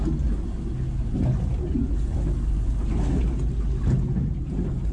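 A boat's outboard motor idling with a steady low hum.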